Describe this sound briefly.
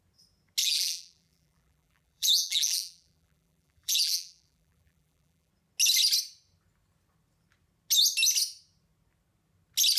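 Lovebirds calling.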